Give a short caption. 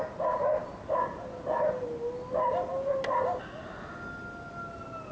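Rooster crowing.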